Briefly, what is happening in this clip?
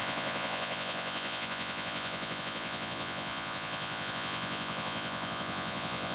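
CH-47 Chinook helicopter holding a low hover, its tandem rotors and twin turboshaft engines running steadily. A fast, even rotor chop is heard, with a steady high turbine whine over it.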